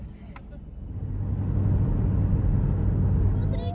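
Road and engine rumble of a car moving at highway speed, heard from inside the cabin, swelling over the first two seconds and then holding loud and steady. Near the end a sustained high pitched tone cuts in over it.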